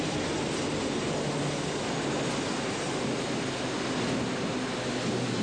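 Passenger train rolling past along a station platform: a steady, noisy rumble of the coaches with a faint low hum that shifts in pitch.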